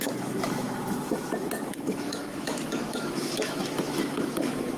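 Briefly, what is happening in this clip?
Metal ladle stirring and mashing fermented fish paste (prahok) into hot broth in a bowl.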